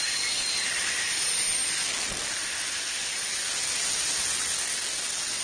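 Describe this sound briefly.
Amtrak passenger train (the California Zephyr) running directly over a microphone set between the rails: a steady, loud rushing hiss of wheels, undercarriage and air.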